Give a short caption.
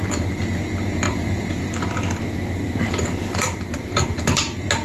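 Light, irregular clicks and rattles of a screwdriver working the metal wire terminals of an air compressor's pressure switch as the wires are taken off. The clicks come in clusters with pauses between them, over a steady background hum.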